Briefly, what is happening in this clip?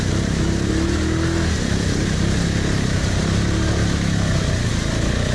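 Quad bike engine running steadily at idle, with a low, even throb and no change in speed.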